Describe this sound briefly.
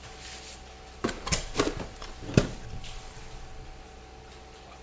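Trading-card packs and a cardboard card box handled on a table.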